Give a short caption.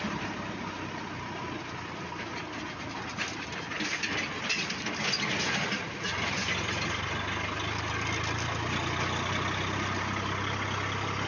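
Tractor diesel engine running as the tractor drives along a road.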